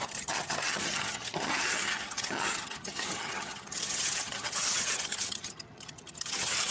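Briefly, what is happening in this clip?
A thin plastic bag crinkling and rustling in irregular bursts, mixed with a plastic litter scoop scraping and sifting through granular cat litter.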